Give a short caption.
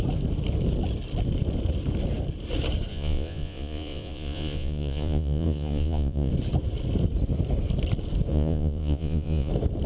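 Mountain bike ridden over a bumpy dirt forest trail, heard from a GoPro Hero HD mounted on the rider or bike: a steady low rumble of tyres and wind on the microphone, with constant small rattles and knocks from the bike over the rough ground.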